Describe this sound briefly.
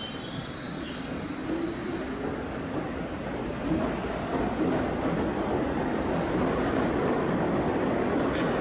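New York City IRT subway train pulling out of the station.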